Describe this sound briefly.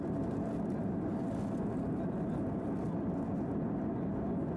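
Steady cabin noise of an Airbus A320-214 in flight, heard inside the cabin: an even roar of the CFM56 engines and the airflow, with a faint steady hum running through it.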